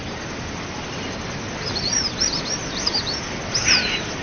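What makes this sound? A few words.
bird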